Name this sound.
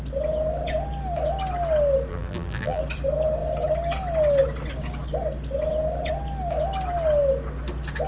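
dove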